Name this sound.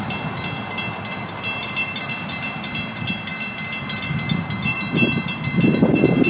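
crossing bell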